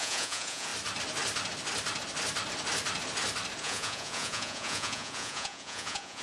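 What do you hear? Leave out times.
Woodman P3c vertical form-fill-seal bagmaker running: a dense, steady mechanical clatter made of rapid ticks as its servo-driven end seal jaws and stripping cycle.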